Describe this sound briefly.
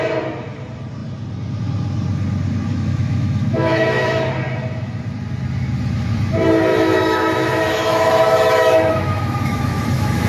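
Diesel locomotive air horns sounding a series of long chord blasts over the low rumble of locomotive engines and rolling rail cars.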